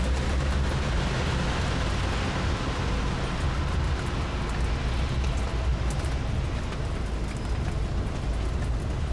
Avenue Jean Jaurès, Paris, France - Confinement après la pluie, sur le balcon
Line Audio CM4 ORTF recording
On balcony 5th floor after rain